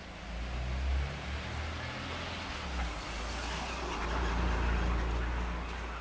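A car driving past, its tyre and engine noise swelling to a peak about four to five seconds in and then fading, over a low rumble on the microphone.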